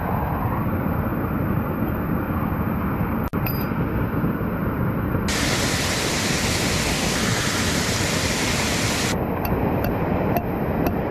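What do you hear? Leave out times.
Steady roar of a 40 m waterfall: a continuous, even rushing of falling water.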